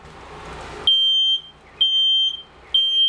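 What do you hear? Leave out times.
Smoke alarm sounding in its three-beep pattern.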